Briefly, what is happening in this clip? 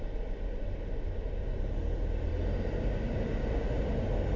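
A car driving: steady tyre and engine noise with a low rumble.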